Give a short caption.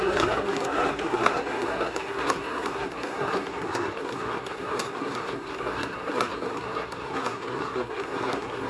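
Wooden model engine running under electric-motor drive.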